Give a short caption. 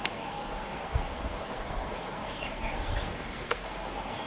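Bush ambience.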